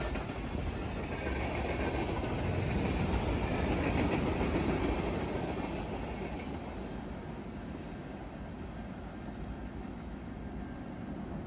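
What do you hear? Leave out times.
Norfolk Southern freight train of auto racks and mixed freight cars rolling past: a continuous rumble of wheels on rail that swells and eases as the cars go by.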